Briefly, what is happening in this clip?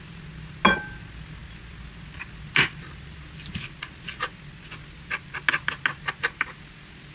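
Kitchen knife clicking, tapping and scraping on a wooden cutting board as sardines are beheaded and gutted.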